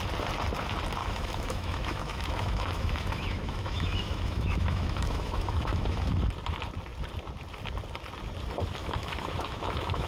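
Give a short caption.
Footsteps through grass and gravel, with irregular ticks and rustles.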